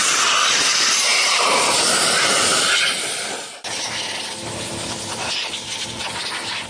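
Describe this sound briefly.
Compressed-air blow gun hissing as it blasts dust out of a welder's transformer and wiring.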